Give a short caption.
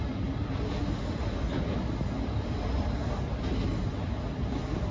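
Kominato Railway diesel railcar running along the line: a steady low rumble.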